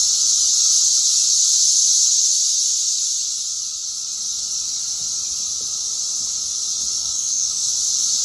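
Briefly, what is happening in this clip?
Brood X periodical cicadas in a dense chorus.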